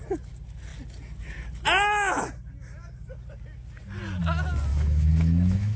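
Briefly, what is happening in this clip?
Land Rover Discovery engine revving hard and easing off again and again as it is driven through deep mud.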